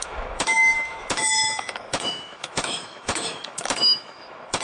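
Cosaint Arms COS21 double-stack 1911 in 9mm firing about eight shots at an uneven pace, roughly one every half second to a second. Most shots are followed by the short ring of a steel target plate being hit.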